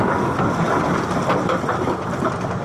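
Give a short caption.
Caterpillar tracked excavator's diesel engine running steadily as its bucket works broken concrete.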